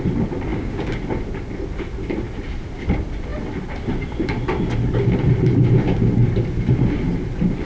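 Classroom background noise: low shuffling and rustling, with scattered small clicks and knocks.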